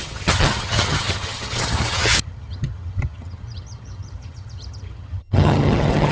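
Jackets and tent nylon rustling as they are handled, then two dull low thumps and a bird's quick run of short chirps. Near the end the sound changes suddenly to steady wind on the microphone.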